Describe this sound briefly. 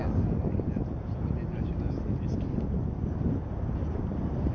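Outdoor city ambience: a steady low rumble with wind on the microphone and faint, indistinct voices.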